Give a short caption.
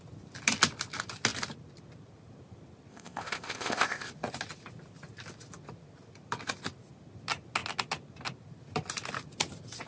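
Plastic CD jewel cases clicking and clacking as they are picked up, set down and stacked on a wooden table. The clicks come in irregular clusters with short lulls between them.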